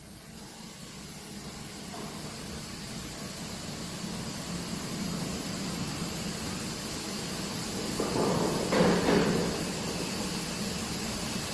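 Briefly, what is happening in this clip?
Industrial machinery noise from a rail-end induction heating line.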